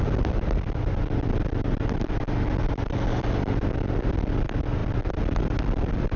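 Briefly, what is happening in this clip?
2017 Harley-Davidson Road Glide Special's Milwaukee-Eight 107 V-twin engine running on the move, with wind and road noise.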